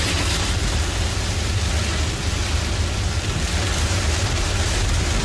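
Steady road and rain noise heard inside a car driving through a heavy downpour: tyres on the flooded, wet road and rain on the car body, over a deep, even rumble.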